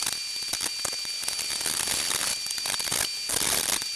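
A rag scrubbed along a lathe's greasy lead screw: irregular rubbing and scraping with small clicks and knocks, and a longer run of scrubbing about three and a half seconds in.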